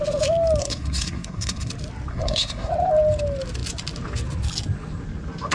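A dove cooing: two low coos about two and a half seconds apart, each rising slightly then sliding down in pitch.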